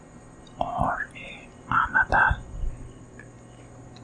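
Close-miked, breathy male whispering, unintelligible, in two short bursts about one and two seconds in, with sharp wet mouth clicks inside them.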